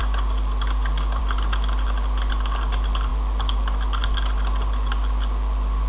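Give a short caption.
Computer keyboard being typed on.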